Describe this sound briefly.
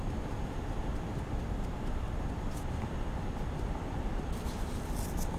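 Steady road and engine rumble heard inside a moving car's cabin.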